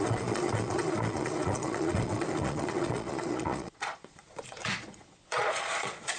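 Elna Excellence 680+ computerized sewing machine stitching slowly and evenly, about two stitches a second, through four layers of glitter fabric with lining, fusible web and a ribbon. The stitching stops about four seconds in, followed by a single sharp click and a brief run of the machine near the end.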